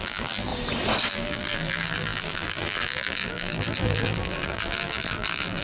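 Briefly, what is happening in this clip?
Calico cat crunching dry kibble, a quick, irregular run of small crunches and clicks as it chews.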